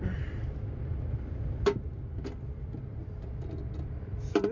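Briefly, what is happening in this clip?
Scattered sharp metallic clicks and clinks from a socket wrench on a long extension bar working the union of an Airbus door slide's inflation hose loose, over a steady low rumble.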